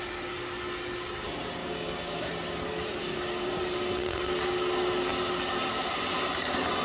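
iRobot Roomba i7+ robot vacuum running, a steady motor-and-brush whir with a few held tones that grows slightly louder as it approaches. There are short clicks and taps about four and a half seconds in and again near the end.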